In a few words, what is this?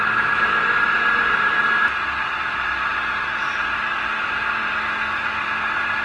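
model train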